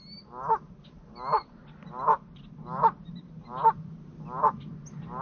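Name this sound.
goose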